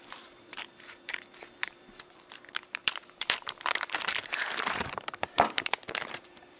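Crinkling and crackling of something being handled: scattered sharp clicks at first, thickening into a dense crackle through the middle, then stopping abruptly about a second before the end.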